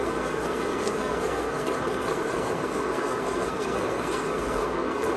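Sauce sizzling and bubbling in a cast-iron skillet while a silicone whisk stirs through it, a steady hiss with a few faint ticks.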